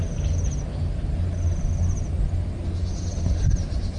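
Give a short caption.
Rural insect chorus.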